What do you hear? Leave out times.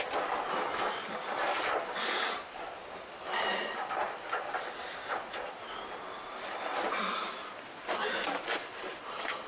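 Chicken wire mesh being bent and folded over by hand: faint, irregular rattles, scrapes and clicks of the wire, with a few sharper ticks now and then.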